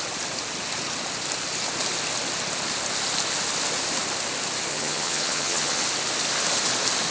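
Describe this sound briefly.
Swollen river in flood: fast brown floodwater rushing and churning, a steady rushing noise.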